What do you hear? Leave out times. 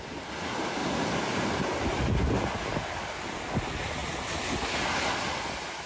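Small ocean waves breaking on a sandy beach.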